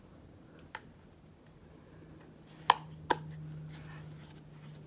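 Small clicks from a Canon EOS M50 mirrorless camera body being handled: a faint click about a second in, then two sharper clicks less than half a second apart near the middle.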